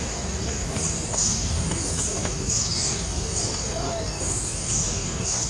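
Forest ambience: a high-pitched chirping call repeating about twice a second over a steady high-pitched drone, with a low, even background rumble.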